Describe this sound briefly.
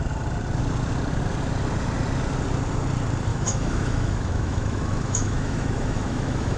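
Motorcycle engine running steadily as the bike is ridden slowly, with a continuous low rumble.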